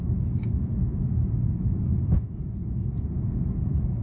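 Steady low rumble inside the cabin of an Airbus A340-300 on approach, with one heavy thump a little over two seconds in as the landing gear goes down.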